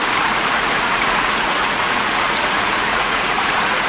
Soundscapes > Indoors
Empty swimming pool. Ambient. Water
pool, swimming, Water, Ambient